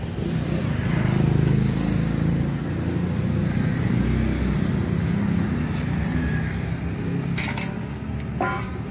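Low engine rumble of passing road traffic, loudest early on. Near the end come a couple of sharp clinks of a metal spatula against the frying pan.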